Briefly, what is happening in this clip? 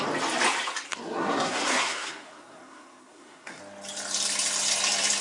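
Panasonic NA-F62B3 top-loading washing machine at work.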